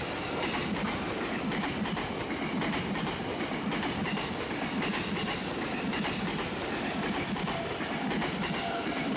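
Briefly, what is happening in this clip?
Commuter trains rumbling past a level crossing one after another, their wheels clattering over the rail joints.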